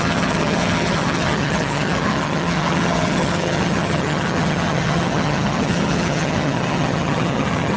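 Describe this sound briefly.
The diesel engine of a 1998 Morbark 1300A tub grinder running steadily and loudly.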